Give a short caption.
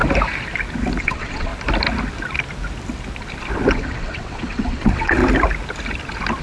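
Kayak paddle strokes through calm river water.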